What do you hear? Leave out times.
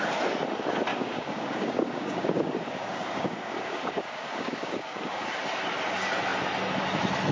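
Road trains driving past.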